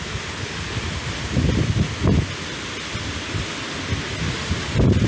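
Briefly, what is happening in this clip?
Cyclone-force wind gusting, buffeting the microphone in uneven rumbling surges.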